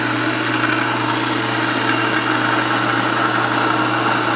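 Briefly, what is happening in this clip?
Burke horizontal milling machine running with a steady motor hum, its side-milling cutter taking a light finishing skim cut on the bevel of hand-scraper blanks.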